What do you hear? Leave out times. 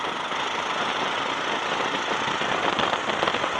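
Honda-powered go-kart engine running at speed, heard from an onboard camera with wind buffeting and crackle on the microphone.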